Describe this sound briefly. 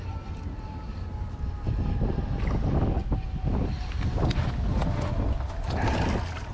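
Low rumble of wind on the microphone.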